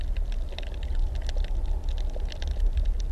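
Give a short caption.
Underwater reef sound: irregular sharp clicks and crackles, the reef crackle of snapping shrimp, over a steady low water rumble.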